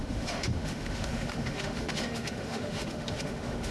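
A boat's outboard motor idling steadily, with scattered clicks and two low thumps as a rainbow trout is unhooked from a trolling fly in a landing net on the deck.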